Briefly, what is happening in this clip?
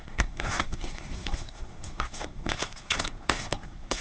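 Tarot cards being shuffled by hand: a steady run of quick card clicks and flicks.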